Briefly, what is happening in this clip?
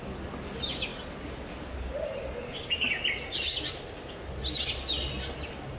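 Small birds chirping and calling on and off: short high-pitched notes scattered through, over a quiet background.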